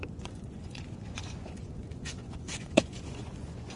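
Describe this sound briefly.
Close handling noise from a winter jacket sleeve brushing over the camera, with a few sharp knocks and clicks.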